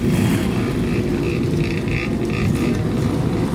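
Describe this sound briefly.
Motorcycle engines through loud aftermarket exhausts.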